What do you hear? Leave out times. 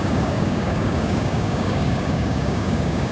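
Ocean surf on a beach.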